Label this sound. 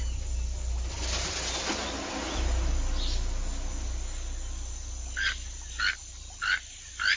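frog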